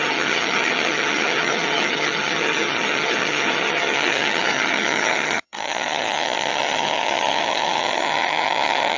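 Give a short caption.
Optimus 111B pressure stove's roarer burner running at full flame with a loud, steady roar.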